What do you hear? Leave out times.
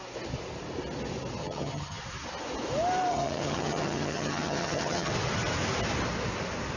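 Mercedes-Benz pickup truck ploughing through a muddy pool.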